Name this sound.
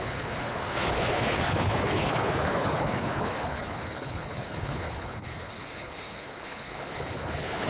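sea waves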